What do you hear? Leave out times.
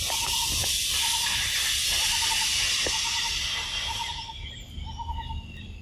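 Outdoor forest ambience.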